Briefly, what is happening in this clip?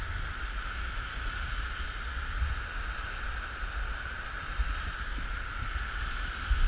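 Steady rush of muddy flash-flood water pouring through a sandstone canyon, with low wind buffeting and a few sharp bumps on the body-worn microphone as the climber rappels.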